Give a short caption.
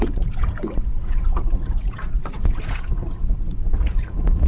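Strong wind buffeting the microphone in a low, continuous rumble, with choppy water slapping the boat's hull in irregular sharp knocks.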